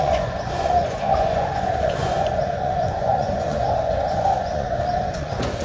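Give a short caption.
Pigeons cooing continuously, several at once, with a few light taps over them.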